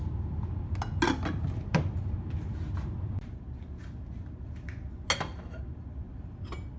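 Dishes being handled: a few sharp clinks and knocks of a rice-cooker lid and paddle and a ceramic rice bowl set down beside a plate, the loudest about five seconds in. A low steady hum runs underneath and stops about three and a half seconds in.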